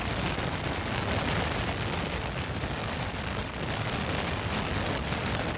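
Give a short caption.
Motorboats running at speed: a steady rush of wind and water spray with engine noise underneath, heard from aboard a boat running alongside a small outboard-powered race boat.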